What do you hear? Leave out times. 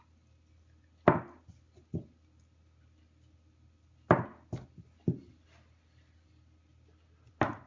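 A small phone stand repeatedly knocked over onto a tabletop by a kitten's paw and set back up by hand: about a dozen sharp, irregular clacks and taps, some in quick pairs, over a faint steady hum.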